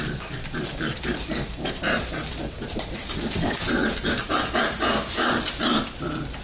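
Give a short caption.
Border collie puppies and an older dog play-fighting.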